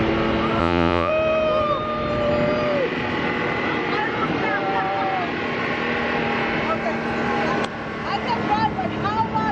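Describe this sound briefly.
Engine of a Can-Am side-by-side (dune buggy) running steadily as it drives, heard from the open cab.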